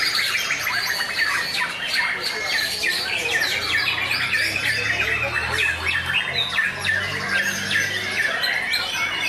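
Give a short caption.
Several white-rumped shamas (murai batu) singing at once in contest, a dense, continuous tangle of rapid trills, whistles and chattering phrases.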